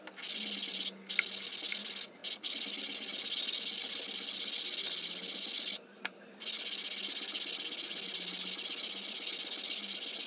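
Peroba rosa wooden knife-handle scale rubbed back and forth by hand on a sheet of sandpaper laid flat on the bench: a steady rasping hiss, broken by short pauses about 1, 2 and 6 seconds in.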